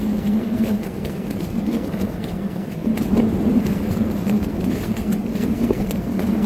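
Wind buffeting a tent at night: the fabric gives irregular faint ticks and taps over a low steady hum.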